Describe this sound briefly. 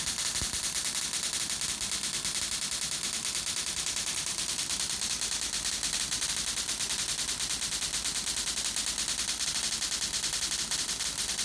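Spark gaps of a high-voltage supply firing continuously, the rapid discharges merging into a steady crackling buzz.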